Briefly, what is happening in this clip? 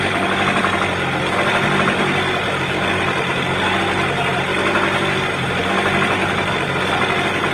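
An engine idling steadily with an even, pulsing low running note, unchanging throughout.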